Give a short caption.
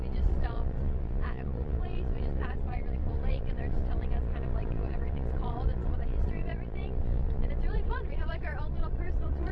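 Steady low rumble of a van driving, heard from inside its cabin.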